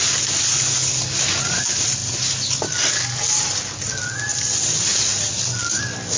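Dry charcoal ash poured and crumbled by hand into a bowl of water: a steady gritty hiss with a few sharp crunches. A bird chirps repeatedly in the background, short calls every second or two.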